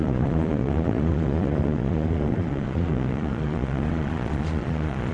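Steady aircraft engine noise, mixed with wind buffeting the microphone.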